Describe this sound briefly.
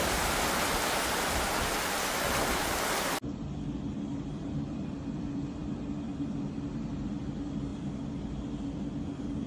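Heavy rain and rushing floodwater, a steady hiss that changes abruptly several times as one clip cuts to the next. In the last stretch it is quieter, with a low steady hum underneath.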